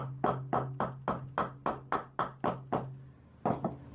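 Wooden mallet tapping on the metal of an antique Goodell-Pratt hand drill: about a dozen quick, even knocks, three to four a second, then a pause and one last knock.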